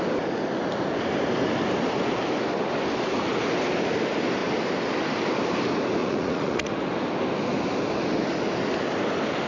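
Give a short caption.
Ocean surf breaking and washing up a sandy beach.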